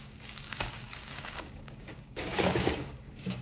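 Plastic bubble-wrap packaging crinkling as a package is handled, loudest for a moment about two to three seconds in.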